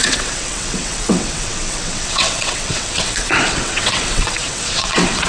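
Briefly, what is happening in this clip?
Scattered light clicks and taps of rubber and plastic parts being handled, as a rubber bellows and bump stop are worked onto a suspension strut's shaft.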